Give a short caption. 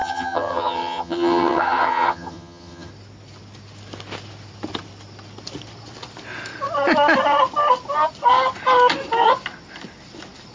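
Domestic hens clucking and squawking in several separate bursts.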